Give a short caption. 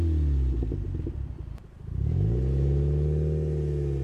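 Mazda MX-5 NC four-cylinder through a Cobra Sport Race back box, revving.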